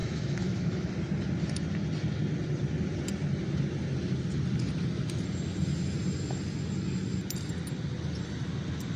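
A steady low rumble, with a few faint light clicks as coins are handled.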